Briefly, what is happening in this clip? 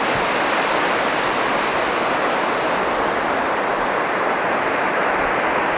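North Sea surf breaking and washing up a sandy beach: a steady rush of water that swells a little as waves come in.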